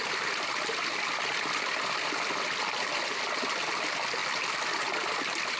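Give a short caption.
Small natural waterfall, a cascade of running water, rushing and splashing steadily.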